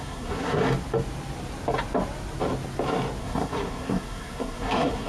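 Scattered light clicks and taps at irregular intervals, the sharpest about two seconds in, over a faint steady hum.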